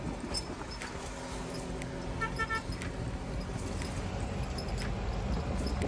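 Ride inside the open cab of a three-wheeler auto-rickshaw in traffic: the small engine's steady drone with road and wind noise. A short run of quick high beeps sounds about two seconds in.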